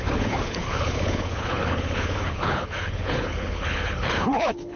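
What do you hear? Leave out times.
Adventure motorcycle engine running steadily at low speed on a dirt track, with wind buffeting the microphone.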